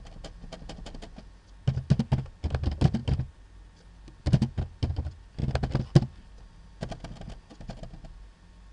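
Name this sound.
keyboard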